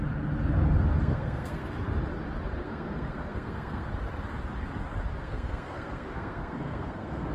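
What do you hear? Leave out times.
Road traffic going by.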